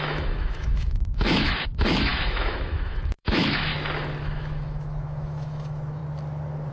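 Four revolver shots, each with a long echoing tail: one at the very start, two close together about a second in, and one near three and a half seconds in. The last rings away over a low steady hum.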